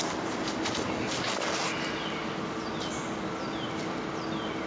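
Footsteps and scuffs on grass, a few soft thuds in the first second and a half, the loudest about one and a half seconds in. After that, a bird calls over and over with short falling chirps, about two a second, over a faint steady hum.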